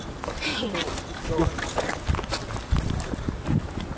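Footsteps of a few people walking on paving: uneven short knocks, with snatches of low voices.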